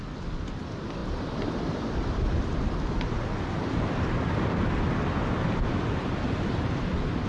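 Melting snow: a steady rushing wash of meltwater with a few faint scattered drips, swelling slightly about one and a half seconds in, with a brief low bump about five and a half seconds in.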